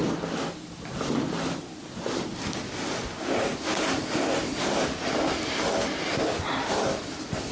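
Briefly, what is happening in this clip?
Hands rubbing and shifting over the skin of the neck and on the head during a neck massage, with soft rustles and a few light clicks.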